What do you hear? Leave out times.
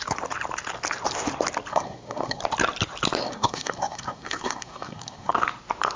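A dog crunching and chewing pork bones, with sharp cracks as the bone breaks.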